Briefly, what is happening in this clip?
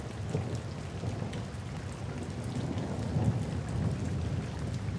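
Steady rain falling and splashing on a wet paved path.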